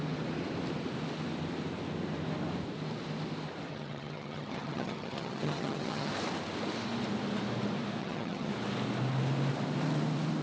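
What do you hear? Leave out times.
Motorboat engines running through the inlet over steady surf and wind noise on the microphone.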